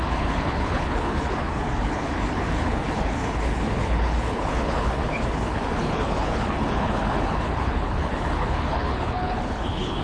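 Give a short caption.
Steady city traffic noise: a continuous low rumble of passing vehicles.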